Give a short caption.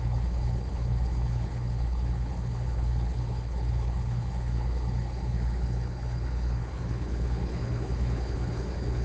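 1980s central air conditioner running with R-22 refrigerant: a steady low compressor hum with a hiss of refrigerant and air coming through the wall vent.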